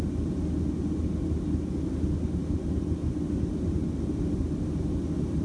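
Boeing 737-700 heard from inside the passenger cabin in flight: a steady low rumble of its CFM56-7B engines and the airflow, unchanging throughout.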